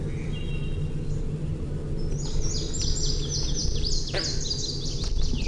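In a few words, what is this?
bird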